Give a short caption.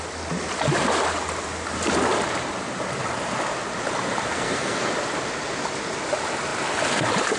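Small sea waves breaking and washing up over sand close by.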